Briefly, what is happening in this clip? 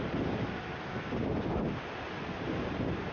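Wind buffeting the microphone in irregular gusts over a steady wash of breaking surf.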